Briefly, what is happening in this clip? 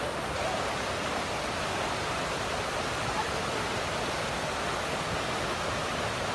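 Mountain river rushing over rocks and small rapids, a steady even rush of water.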